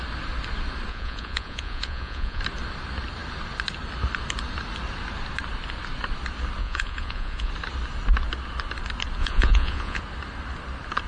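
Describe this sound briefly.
Muffled wind and road rumble heard from inside a helmet-mounted action camera's waterproof case on a moving bicycle.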